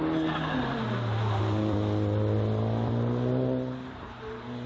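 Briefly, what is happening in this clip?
Racing car engine running hard at high revs, its pitch dropping as the car slows and climbing again under acceleration several times.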